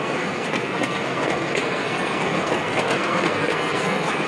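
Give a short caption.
Passenger coaches of a 7¼-inch gauge miniature railway rolling past close by.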